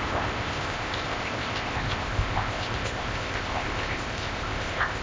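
Steady rain falling: an even hiss with scattered drop ticks.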